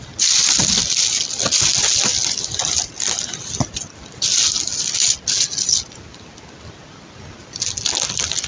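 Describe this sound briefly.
Thin plastic bag crinkling and rustling in irregular bursts as items are handled over it, with a few small clicks.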